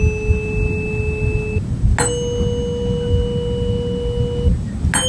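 Three tuning forks struck one after another with a rubber mallet, from the largest to the smallest. Each rings a steady pure tone, each higher than the last, and the third, the 512 Hz C fork, is struck near the end.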